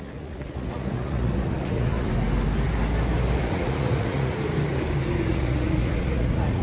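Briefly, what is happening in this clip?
Busy city street traffic: a steady low rumble of buses and cars going by, swelling and fading, with faint voices of passers-by.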